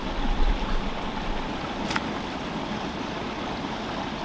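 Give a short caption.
Stream water flowing steadily.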